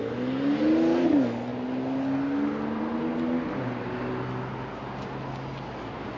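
A motor vehicle accelerating: its engine pitch rises, drops sharply at a gear change about a second in, climbs slowly again, then settles and fades.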